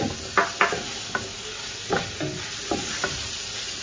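Wooden spoon stirring stir-fried vegetables in a non-stick pan, with a quick, uneven run of short scrapes and knocks against the pan over a steady faint sizzle.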